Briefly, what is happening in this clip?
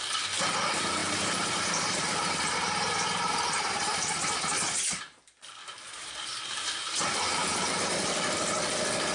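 A cheap Chinese 66cc two-stroke motorized-bicycle kit engine, on its first start after assembly, pedal-started and running.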